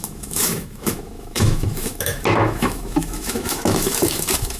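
Plastic shrink-wrap film being slit with a knife and pulled off a cardboard box, crinkling and crackling in a quick run of sharp clicks and rustles. The loudest crackles come about one and a half and two and a half seconds in.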